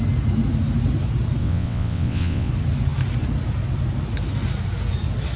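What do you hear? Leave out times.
Outdoor ambience: a steady low rumble, with short high insect chirps here and there.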